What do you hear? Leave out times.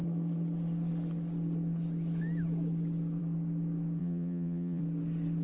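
Bass boat's bow-mounted electric trolling motor running with a steady low hum.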